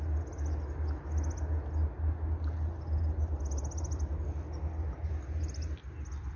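Steady low wind rumble outdoors, with a small bird's short, high, rapidly pulsed trills repeating every second or so.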